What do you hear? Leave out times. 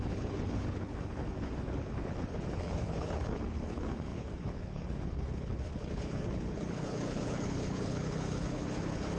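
Briggs & Stratton LO206 single-cylinder four-stroke kart engine at racing speed, its pitch slowly climbing and falling away as the kart accelerates and backs off.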